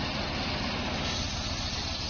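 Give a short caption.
Homemade engine-driven circular sawmill ripping a coconut-palm log. The engine runs steadily while the blade's high cutting whine comes and goes several times as cuts start and finish.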